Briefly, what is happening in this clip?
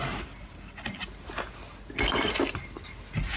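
A hand carving tool scraping the carved surface of a plaque in short, irregular strokes with small clicks.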